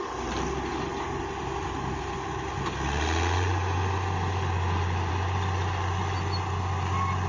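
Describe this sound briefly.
Heavy diesel machinery running: a JCB backhoe loader's engine working under load as it digs, with occasional knocks and clanks.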